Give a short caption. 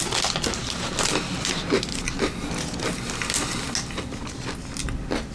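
Foil wrapper of a Pokémon card booster pack crinkling and crackling as it is handled and the cards are pulled out.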